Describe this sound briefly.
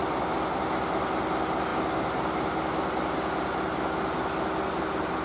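Diesel locomotive engines idling steadily.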